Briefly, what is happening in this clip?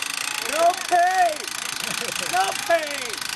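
A steady mechanical rattle from the pedal-driven winch of a human-powered catapult as it pulls the throwing arm down, with people talking over it.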